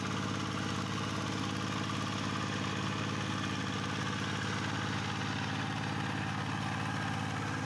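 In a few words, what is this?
hand tractor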